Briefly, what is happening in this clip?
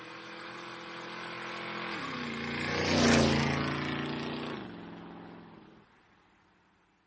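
A motorcycle engine riding up and passing close by.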